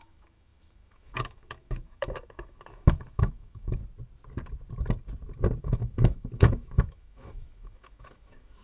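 Cast aluminium block of a GX200-clone single-cylinder engine being fitted by hand back over its crankshaft and ringless piston: a run of irregular metal knocks and clunks as the parts meet, two of them louder than the rest.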